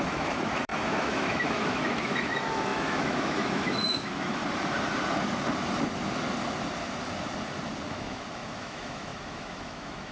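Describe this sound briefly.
TEP70 diesel locomotive running light with its 16-cylinder diesel engine working, growing steadily louder as it approaches and passes, with wheel and rail noise.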